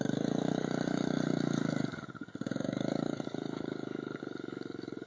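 Small engine of a Sunl 50cc youth quad running under throttle as it rides off. It eases off briefly about one and a half seconds in, picks up again, then grows fainter as the quad moves away.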